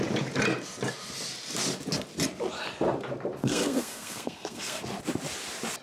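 A cardboard box being handled, lifted off a workbench and carried: cardboard scraping and rustling, with irregular knocks throughout.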